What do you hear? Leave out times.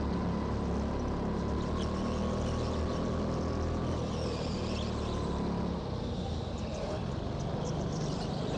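Go-kart engine running hard through a lap, its pitch rising and falling as it accelerates and slows for the corners, with a few brief high-pitched squeals.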